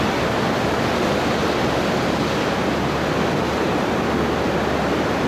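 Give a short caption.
Pacific surf washing over rocks and through a narrow rocky channel: a steady rushing noise with little rise and fall.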